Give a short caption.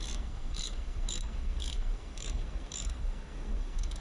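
Socket ratchet wrench turning a bolt on a motorcycle's front brake caliper.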